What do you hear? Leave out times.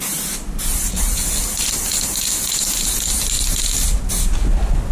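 Aerosol spray paint can hissing as paint is sprayed onto a wall, in short and longer bursts that stop and start many times.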